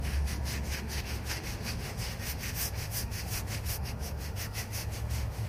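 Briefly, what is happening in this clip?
Hands scrubbing shampoo lather into a small dog's wet coat.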